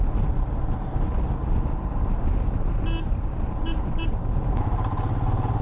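Royal Enfield Himalayan 411's single-cylinder engine running at riding speed, with steady wind and road noise. Three short vehicle horn toots come about halfway through, and the engine note grows stronger near the end.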